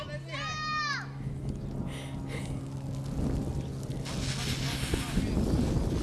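In-ground lawn sprinklers coming on about three and a half seconds in: a steady hiss of water spray. Before that a voice calls out briefly over a low steady hum.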